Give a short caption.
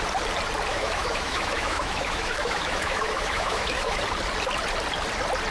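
Calm river water flowing steadily, with small trickles and splashes through it.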